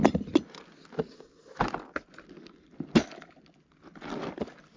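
A series of sharp clinks and knocks of hard objects: a cluster at the start, then single ones about two and three seconds in.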